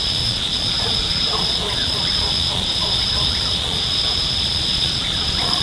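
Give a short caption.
Night insect chorus of crickets.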